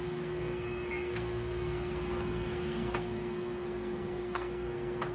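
Dental lab drill running with a steady hum as its bur bores a guide hole through an acrylic duplicate denture for a surgical stent.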